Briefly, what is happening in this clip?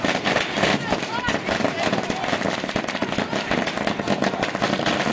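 A long string of firecrackers bursting in rapid, unbroken succession, a dense stream of sharp bangs, with people's voices mixed in.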